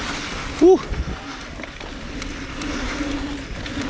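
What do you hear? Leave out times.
Electric mountain bike ridden down a dirt trail: tyre and rattling noise with wind on the microphone and a steady hum throughout.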